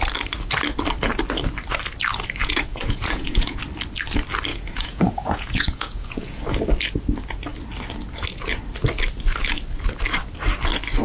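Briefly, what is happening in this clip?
Close-miked chewing of moist chocolate layer cake: a dense run of wet mouth clicks and smacks as forkfuls are bitten and chewed.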